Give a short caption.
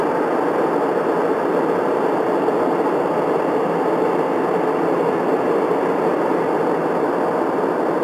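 Airliner cabin noise in flight: jet engine and airflow heard from inside the cabin as a steady, even rushing noise that does not change.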